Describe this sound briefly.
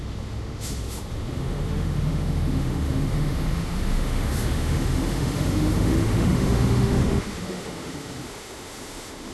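City bus engine heard from inside the cabin: it runs low and steady.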